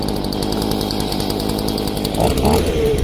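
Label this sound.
leaf blower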